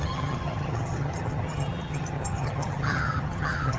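Two short falling bird calls near the end, over a steady low rumble of outdoor ambience.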